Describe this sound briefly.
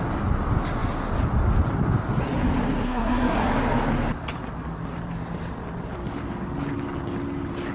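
Outdoor city street ambience: wind rumbling on the microphone over the noise of road traffic.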